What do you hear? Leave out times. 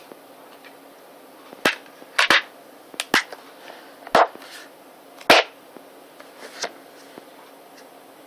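Sharp clicks and snaps of a plastic DVD case being closed and handled, about six in all, the last the loudest.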